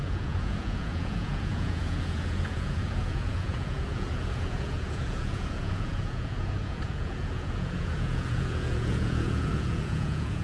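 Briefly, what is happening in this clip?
Steady city road traffic.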